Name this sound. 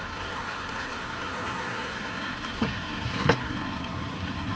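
car engine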